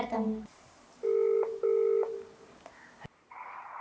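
Telephone ringback tone heard while a call is placed: one double ring, two short pitched beeps with a brief gap between them, the cadence of an Indian ringback tone. A click follows near the end.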